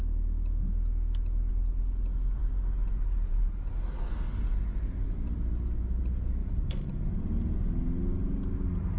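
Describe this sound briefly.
Car cabin noise on the move: a steady low rumble of engine and tyres on the road.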